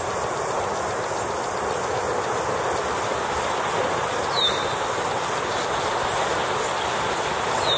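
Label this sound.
bird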